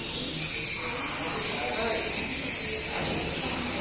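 A high, steady insect trill begins about half a second in and fades out around three seconds, over faint background voices.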